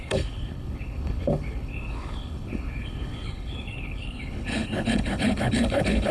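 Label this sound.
hand saw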